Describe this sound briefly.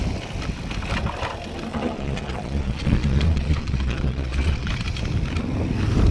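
Wind rushing over the action-camera microphone along with the rumble of a downhill mountain bike's tyres on a dirt and gravel trail, broken by frequent knocks and rattles from the bike over bumps.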